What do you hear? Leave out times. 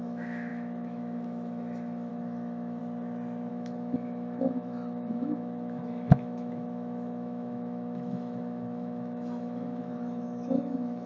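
Steady electrical hum made of several fixed tones, with a few light knocks and taps as a clay pot and paintbrush are handled on a table.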